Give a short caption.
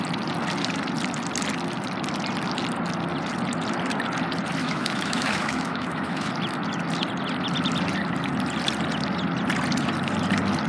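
Shallow water lapping and trickling steadily, stirred by ducklings dabbling for food.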